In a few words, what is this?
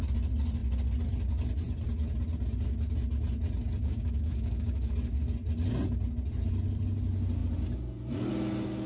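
car engine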